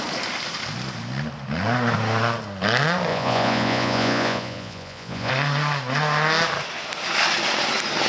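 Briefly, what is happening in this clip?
Rally cars passing one after another at full attack. Their engines rev hard, with the revs climbing and dropping several times through gear changes and lifts.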